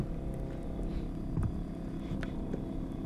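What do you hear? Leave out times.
Steady low hum of a boat's motor, with a few light knocks.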